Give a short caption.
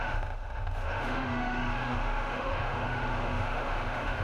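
Kawasaki SX-R stand-up jet ski's engine running hard, its pitch dropping off and climbing back up several times as the throttle is eased and opened through turns, over the steady rush of water and spray against the hull.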